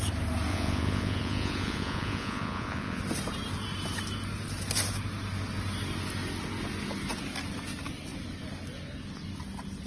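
A motor vehicle engine running close by, a steady low hum whose pitch shifts a little. There is a sharp click about halfway through and another near the end.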